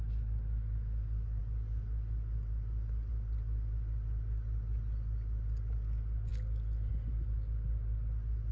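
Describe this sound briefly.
Steady low rumble inside a Shinkansen passenger car, with a few faint clicks.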